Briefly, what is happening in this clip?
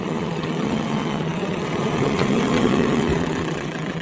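JCB backhoe loader's diesel engine running under work as the front loader bucket is worked through soil.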